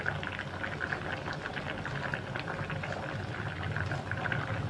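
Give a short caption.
Water with tamarind simmering in an aluminium pot, a faint steady bubbling and crackle.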